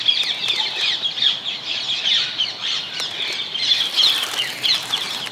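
A flock of rose-ringed parakeets calling, many short high-pitched calls overlapping in a continuous chatter.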